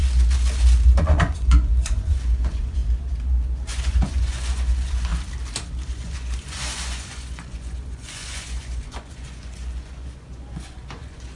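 Thin plastic shopping-bag pieces crinkling and rustling in intermittent spells, with a few light clicks, as they are sorted through by hand, growing quieter toward the end. A low steady hum runs underneath.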